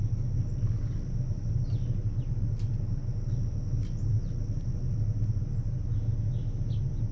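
Outdoor ambience dominated by a steady low rumble, with a steady high-pitched thin whine above it. A few short, quick chirps from small birds at the seed feeder come through over it, along with scattered faint clicks.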